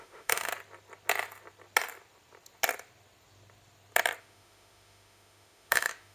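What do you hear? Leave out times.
Glass marbles dropped one at a time into the cups of a plastic congkak board, each landing with a sharp click and clatter against the board and the marbles already there.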